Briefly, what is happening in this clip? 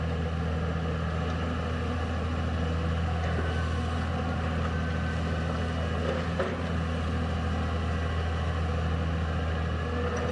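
Diesel engine of a Komatsu PC200 long-arm excavator running steadily as the machine digs.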